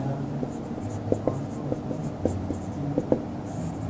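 A marker pen writing on a whiteboard: light, irregular taps and strokes as the letters are drawn, about ten small ticks in all.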